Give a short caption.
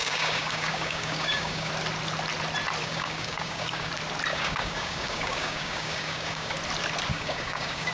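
Small lake waves lapping and splashing at the shoreline.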